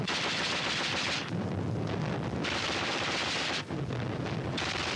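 Light anti-aircraft guns firing in rapid automatic bursts: three bursts of about a second each with short pauses between, on an old newsreel soundtrack.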